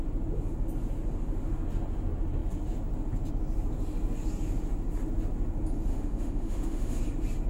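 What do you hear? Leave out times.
Cabin noise of a city route bus on the move: engine and road noise running steadily.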